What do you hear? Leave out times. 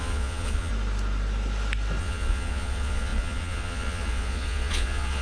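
Loaded logging truck's engine running steadily under load as it crawls up a steep dirt track, a deep continuous drone.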